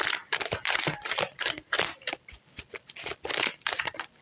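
A deck of tarot cards shuffled by hand: a quick, irregular run of card flicks and snaps.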